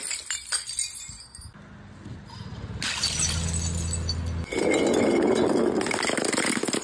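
Glass bottles smashing on concrete, with glass clinking and scattering. A few sharp smashes come first, then a long, loud shattering crash that cuts off abruptly near the end.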